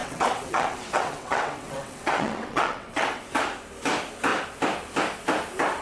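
Rapid, regular knocking, about three sharp strikes a second, each dying away quickly.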